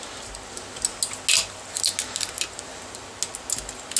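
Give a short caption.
Irregular clicks and scrapes of a thin metal pick in a hole of a 3D-printed plastic part, prying out and breaking off the printed support material. A few sharper snaps stand out among the lighter scratching.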